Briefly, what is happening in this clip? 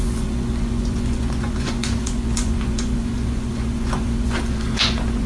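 Scattered faint crinkles and taps as hands press and smooth a vinyl stripe decal onto a plastic football helmet shell.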